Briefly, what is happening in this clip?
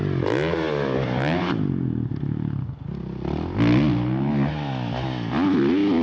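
Motocross dirt bike engine revving, its pitch rising and falling quickly with repeated throttle blips.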